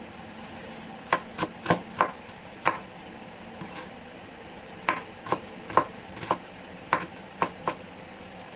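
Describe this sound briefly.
Chef's knife chopping small red onions on a bamboo cutting board: sharp, irregular knocks of the blade striking the board.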